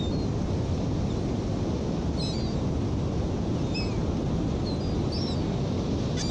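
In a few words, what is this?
gull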